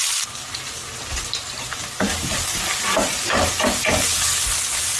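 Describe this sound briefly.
Sliced onions sizzling loudly as they hit hot oil in a frying pan.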